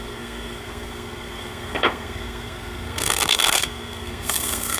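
Tarot cards being shuffled by hand: a single tap about two seconds in, then two quick rushes of cards flicking against each other, the first louder. A steady low hum runs underneath.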